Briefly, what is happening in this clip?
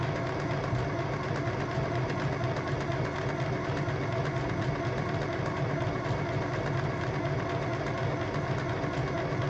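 Compact electric sewing machine running steadily at speed, its needle stitching through a sheet of paper.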